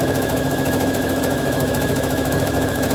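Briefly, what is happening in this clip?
Domestic sewing machine running at a steady speed without stopping, stitching through water-soluble film layered over fabric offcuts, with a steady motor whine over the rapid needle action.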